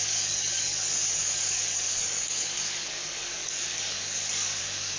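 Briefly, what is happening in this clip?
Factory machinery running.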